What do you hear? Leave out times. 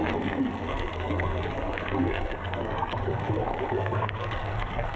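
Muffled underwater sound through a camera's waterproof housing: a steady crackle of bubbles and moving water, dull and lacking highs, over a low steady hum.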